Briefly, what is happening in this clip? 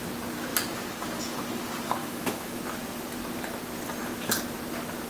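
A small dog crunching a walnut shell with its teeth: a few sharp, irregular cracks spread out.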